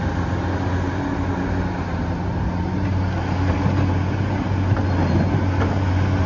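Large Caterpillar hydraulic excavator's diesel engine running steadily under load with a deep hum, while rock and dirt are dumped from its bucket, giving a few faint knocks near the end. The sound cuts off abruptly.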